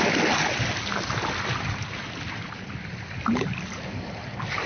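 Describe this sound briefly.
Small sea waves washing in over a pebble shore.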